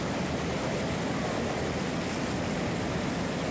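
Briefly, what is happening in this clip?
Loud, steady rush of whitewater rapids pouring over a rock slide.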